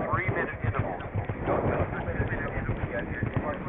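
A horse galloping over grass, its hoofbeats drumming in a steady rhythm as heard from the saddle.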